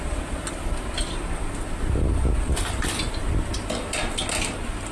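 A wire strainer and a steel spoon clink and scrape against steel bowls as fried soya chaap pieces are tipped in and stirred. The clatters come thickest in the second half.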